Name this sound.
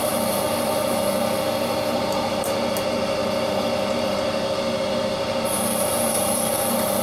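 lathe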